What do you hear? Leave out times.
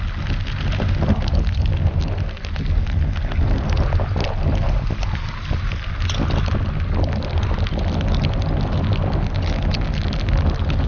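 Heavy rain falling on the river and striking the camera in many sharp ticks, over a steady low rumble of wind buffeting the microphone.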